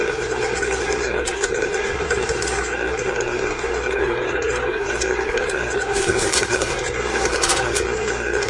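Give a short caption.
Steady buzzing hum from a 2-meter amateur radio receiver tuned to an interfering signal near 146.32 MHz. The signal carries unfiltered 120 Hz AC modulation and is believed to come from a grounded-grid amplifier in parasitic oscillation with no drive.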